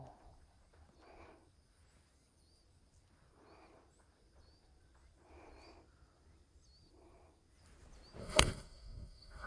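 Golf iron striking the ball out of a fairway bunker: a single sharp crack about eight and a half seconds in. Before it, faint high chirping in the background.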